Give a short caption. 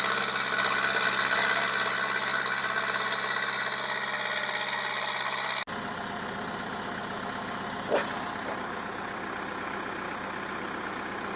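Zetor 7211 tractor's diesel engine running steadily while pushing snow with a rear-mounted blade.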